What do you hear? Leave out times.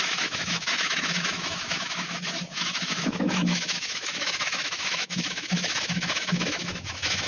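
Damp sponge wiping over small mosaic tiles, a faint rubbing and scraping. Scattered sharp knocks and clicks.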